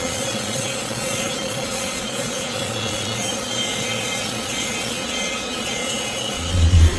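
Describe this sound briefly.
Electric hair clippers running with a steady hum as they trim a child's hair.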